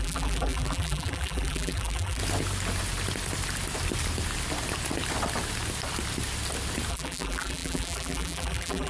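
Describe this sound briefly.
Steady rain: an even hiss with many separate drops clicking sharply, scattered irregularly throughout.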